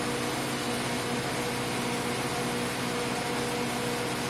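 Generator set engine running at a steady speed: an even, unchanging mechanical hum.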